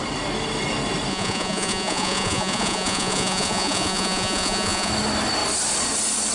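Class 158 diesel multiple unit running into the platform and passing close alongside, its underfloor engines and wheels on the rails growing slowly louder. A thin high squeal from the wheels or brakes sits over it, and a stronger hiss comes in about five and a half seconds in.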